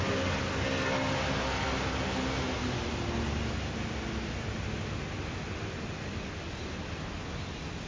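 Steady hiss of background noise, with a faint low hum that fades out a few seconds in.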